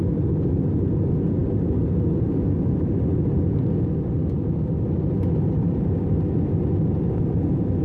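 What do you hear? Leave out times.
Steady low rumble of an Airbus A321's jet engines and airflow heard inside the cabin from a window seat over the wing during the descent, with a faint steady whine of engine tones above the rumble.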